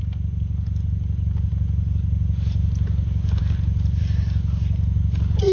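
Wind buffeting the microphone outdoors: a loud, steady low rumble, with faint voices in the background.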